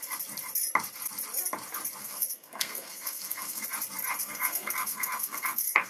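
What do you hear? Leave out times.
Hand stone rubbed quickly back and forth over a flat stone grinding slab (Nepali silauto and lohoro), rasping as it grinds seeds and green herbs into a paste.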